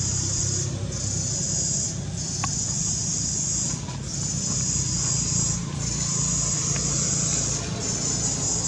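Cicadas calling: a loud, high shrill hiss that breaks off briefly every second or two, over a steady low rumble.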